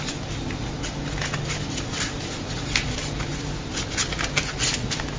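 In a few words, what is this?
playing cards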